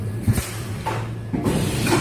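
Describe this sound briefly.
PET bottle blow moulding machine running.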